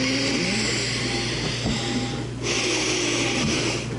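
A man breathing heavily and groaning in disgust after a spoonful of Vegemite: two long, hissing breaths with a low groaning voice under them, the first breaking off about two and a half seconds in.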